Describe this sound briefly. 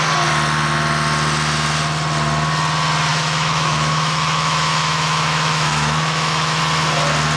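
Loader engine running steadily as beets are tipped into a truck.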